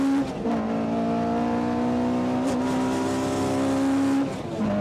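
Toyota AE86's engine at racing revs, heard from inside the cabin. The pitch drops at a gear change about half a second in and again near the end, and climbs slowly in between.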